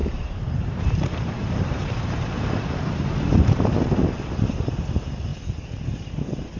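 Mountain bike rolling fast down a dirt forest singletrack: wind rushing over the helmet-mounted microphone and tyres rumbling over roots and dirt, with the bike's rattles and knocks. It grows loudest about three and a half seconds in.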